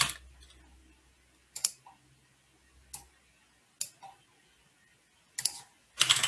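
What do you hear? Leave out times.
Typing on a computer keyboard: two quick runs of keystrokes.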